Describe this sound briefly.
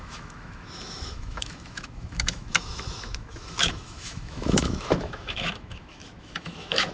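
Screwdriver prying and scraping at a transformer's copper windings and paper insulation, with irregular metal clicks and rubbing and a few louder knocks as the coils are worked apart by hand.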